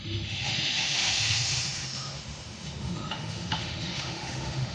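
A raw opak cracker sizzles loudly as it goes into hot cooking oil in a wok, then keeps bubbling steadily as it fries and puffs. A few light clicks of a metal spatula against the wok come about three and a half seconds in.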